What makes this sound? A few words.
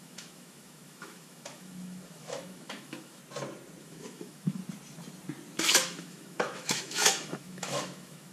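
hand tools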